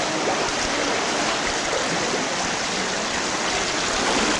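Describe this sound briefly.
Steady rush of flowing water from an underground cave stream.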